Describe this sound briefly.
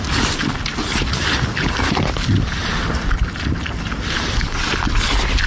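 Young pigs eating ground corn-and-soybean hog feed from a metal pan.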